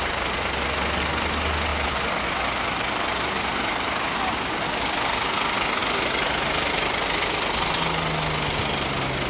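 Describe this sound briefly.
Fire engines idling in the street, a steady engine rumble, with other vehicles passing.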